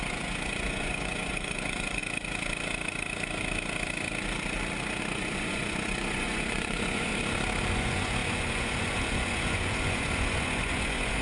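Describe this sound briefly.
Kart engine heard from the driver's seat, running at speed, its note rising and falling as the driver accelerates and lifts through the corners.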